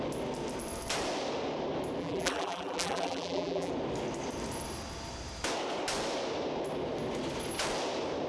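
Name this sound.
rifle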